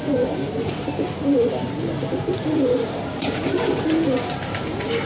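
A flock of red domestic pigeons cooing, many low coos overlapping one another throughout, with a few sharp clicks about two-thirds through.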